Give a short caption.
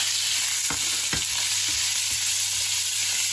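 Sliced beef sizzling as it goes into hot oil with fried garlic and onion in a non-stick frying pan and is stirred with wooden chopsticks: a loud, steady frying hiss that jumps up as the meat hits the pan.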